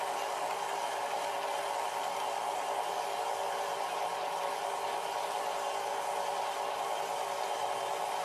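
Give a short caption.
Horizontal bandsaw running with its variable-tooth blade cutting across the full 8-inch width of a flat 6061 aluminum plate under coolant and full hydraulic down feed: a steady, even machine hum with several held tones.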